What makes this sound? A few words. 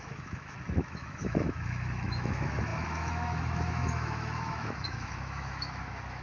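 tractor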